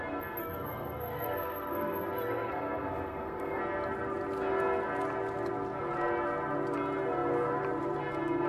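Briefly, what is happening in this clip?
Several church bells ringing together in a continuous peal, their tones overlapping without pause.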